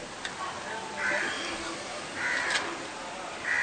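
A bird calling in short harsh notes, one about every second and a quarter, with a few sharp clicks in between.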